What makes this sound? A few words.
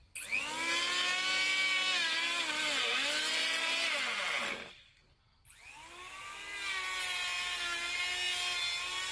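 power tool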